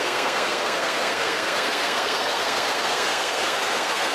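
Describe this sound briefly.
Steady, even rush of ocean surf breaking on a sandy beach.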